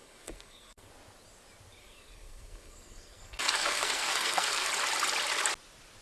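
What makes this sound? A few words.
stream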